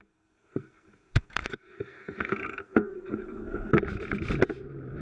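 Mountain bike riding a dirt trail covered in dry leaves: the knobby tyres rolling and the bike and camera mount rattling, with sharp knocks from bumps. It starts with a few isolated knocks and grows into a steady rolling rumble after about two seconds.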